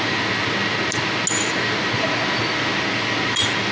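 Small steel parts of a roller burnishing tool clinking as they are handled: three short metallic clicks, about a second in, half a second later (the loudest, with a brief ring), and near the end, over a steady workshop hiss.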